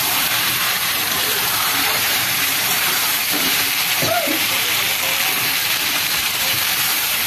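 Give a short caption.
A masala paste of onion, ginger, garlic and chilli sizzles steadily in hot oil in a kadai as it is fried down (bhuna/koshano).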